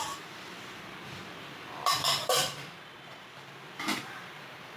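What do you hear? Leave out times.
Metal kitchen utensils and pot lids clinking and clattering against steel pots and bowls, in four short bursts of knocks and clinks.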